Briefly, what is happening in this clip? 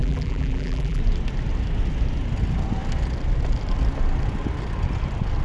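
Wind buffeting the microphone during a bike ride, a steady low rumble with scattered small clicks and rattles.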